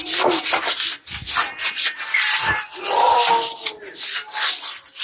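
Microfibre cloth rubbing over the engine's top cover and surrounding parts in quick repeated wiping strokes, wiping off degreaser. The strokes stop shortly before the end.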